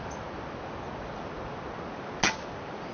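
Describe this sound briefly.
Air rifle firing a single pellet shot.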